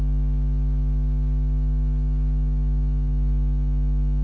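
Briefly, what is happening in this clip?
Steady low electrical mains hum, a buzz made of several fixed tones that never changes in pitch or level.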